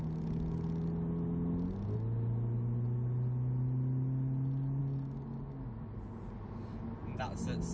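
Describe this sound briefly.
Audi S3 8V's turbocharged four-cylinder engine, exhaust resonator deleted, heard from inside the cabin in efficiency mode as the car accelerates up a motorway slip road.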